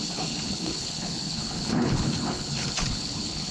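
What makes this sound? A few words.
insects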